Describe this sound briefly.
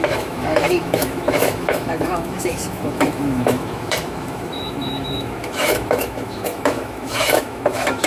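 Plastic spatula scraping and tapping against a nonstick frying pan in irregular strokes while stirring chopped garlic frying in oil, with the oil sizzling underneath.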